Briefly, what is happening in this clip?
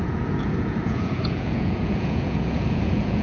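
Steady low rumble and hum of a large moored car ferry's engines and machinery running.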